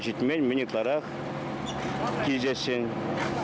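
Steady low hum of road-paving machinery running close by, heard under a man's speech.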